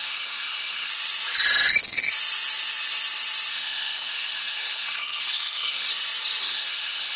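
A wood lathe spins a yew blank with a steady high hiss while an 8 mm drill bit in a tailstock Jacob's chuck is fed into the end grain. About two seconds in, the bit cuts with a loud squeal lasting under a second. Fainter high squeaks follow as it goes deeper.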